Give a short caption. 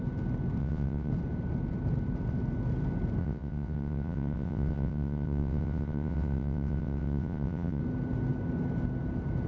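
Boeing 737-900ER's CFM56-7B turbofan engines at takeoff thrust, heard inside the cabin: a steady, loud rumble with a high, even fan whine through the takeoff roll and into the climb.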